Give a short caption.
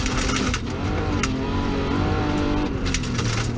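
BMW 325 rally car's straight-six engine revving hard.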